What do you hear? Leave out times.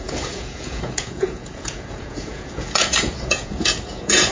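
Dishes and cutlery clinking: scattered clinks and clatters of plates and utensils.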